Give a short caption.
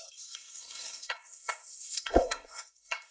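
Chopped onions sizzling and crackling in hot oil and butter in a nonstick pan, with the knocks and scrapes of a silicone spatula stirring them.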